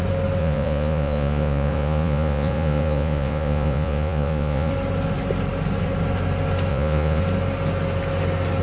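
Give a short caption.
John Deere skid steer's diesel engine running steadily as the machine drives, with a constant whine over the engine note.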